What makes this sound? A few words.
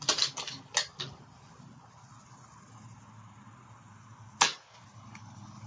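air rifle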